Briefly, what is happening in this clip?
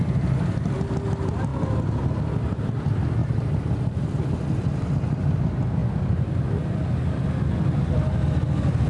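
Many motorcycle engines running together as a long column of motorcycles rides slowly past.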